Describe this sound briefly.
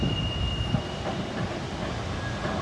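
Gomaco-built replica Birney streetcar running on its rails, a steady rumble with irregular knocks. A few brief high-pitched squeals come and go.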